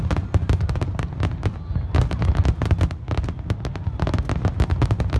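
Fireworks display in full barrage: many sharp cracks and bangs several a second, over a continuous heavy low rumble from the shells bursting.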